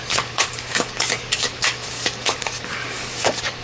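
A deck of oracle cards being shuffled by hand: a dozen or so short card snaps and flicks at an irregular pace.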